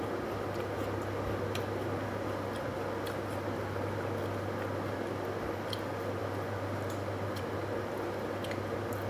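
Steady electrical hum and rushing background noise, with faint scattered clicks and squishes of eating: chewing and tearing a roti by hand.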